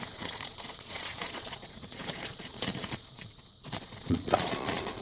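Small zip-lock plastic bag crinkling in the hands as it is opened and resin kit parts are taken out. The crinkling comes on and off and is loudest about three-quarters of the way through.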